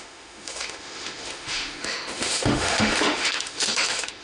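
Plastic shrink wrap on a packaged meal box crinkling and crackling as fingers pick and pull at it to open it. It comes in short bursts in the second half.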